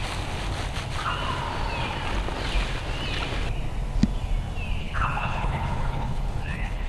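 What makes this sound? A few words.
turkey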